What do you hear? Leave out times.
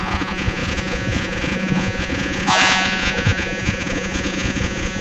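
Multi-spindle woodworking CNC router with its gantry moving, giving a steady machine hum with a steady whine.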